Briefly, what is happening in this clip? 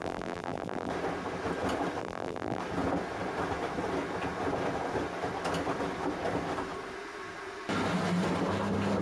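Samsung EcoBubble front-loading washing machine tumbling a wet teddy bear and laundry in its drum: water sloshing and the load thudding, with two short pauses.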